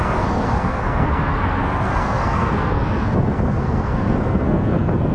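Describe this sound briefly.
Wind rumbling on the microphone of a camera moving along a road, with traffic noise.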